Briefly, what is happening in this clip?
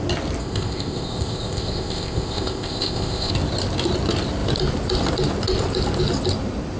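Wire whisk beating waffle batter in a glass mixing bowl.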